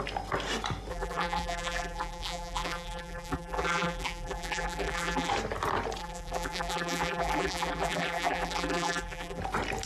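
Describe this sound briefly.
A dog eating off a tile floor: irregular licking, smacking and chewing of soft treats and whipped cream, with small clicks and taps against the tile.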